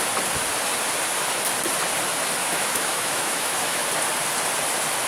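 Steady outdoor background hiss with a few faint clicks scattered through it.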